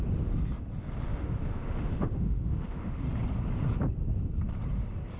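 Wind buffeting the microphone of a camera mounted on a mountain bike at speed, over the rumble of its tyres on a dirt trail, with two sharp knocks from the bike about two and four seconds in.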